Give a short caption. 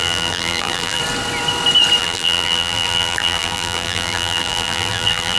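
RC Kingfisher seaplane's motor and propeller running at taxiing throttle, a steady whine. Birds chirp over it.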